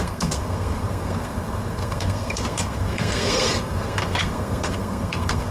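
Computer keyboard being typed on: faint, irregular runs of short key clicks.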